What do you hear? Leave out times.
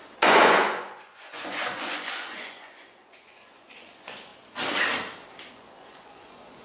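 Large kitchen knife chopping coot carcasses in half on a wooden cutting board.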